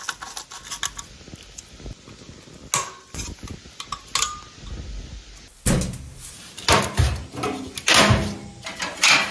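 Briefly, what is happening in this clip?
Hands working on computer parts.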